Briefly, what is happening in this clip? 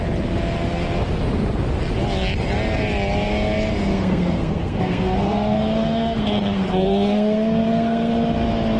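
Drift cars at full throttle on a tight mountain course: an engine held at high revs, its pitch rising and falling with the throttle, over the hiss and squeal of sliding tyres.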